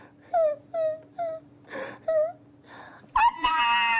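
A performer imitating a small child crying for a puppet: a string of short whimpering sobs, 'heuk, heuk', each falling in pitch, with breaths between them. About three and a half seconds in, a loud, drawn-out wail begins.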